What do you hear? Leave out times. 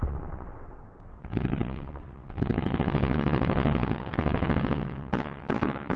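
Battle sound of machine-gun fire in repeated rapid bursts with scattered single shots.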